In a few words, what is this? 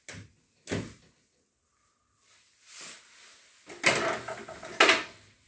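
cabinet door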